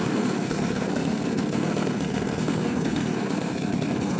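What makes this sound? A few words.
model engine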